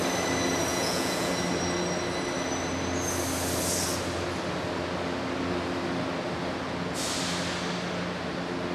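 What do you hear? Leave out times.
J-series metro train braking to a stop at the platform: a steady electric whine and a high squeal that slides slightly down in pitch as it slows, with running rumble underneath.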